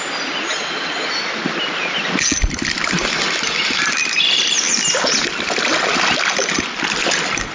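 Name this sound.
bird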